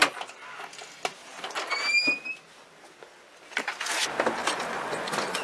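Door latch clicks and a short, slightly rising hinge squeak as a front storm door is pushed open. From about two-thirds of the way in, a steady outdoor rush of noise takes over.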